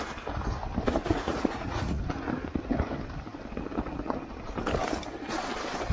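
Santa Cruz mountain bike clattering down a rocky trail: tyres knocking over rocks and crunching through dry leaves, with quick irregular rattles from the bike. A louder hissing rush comes about five seconds in.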